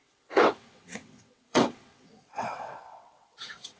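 Sleeved playing cards handled on a playmat: two sharp taps about a second apart, a brief soft rustle, then a few faint ticks.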